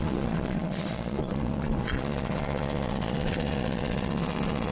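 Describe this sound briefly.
Small outboard motor on a skiff running steadily, with a few faint ticks over it.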